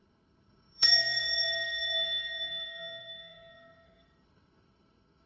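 A single bell struck once about half a second in, ringing out and fading over about three seconds, its lowest tone pulsing as it dies away.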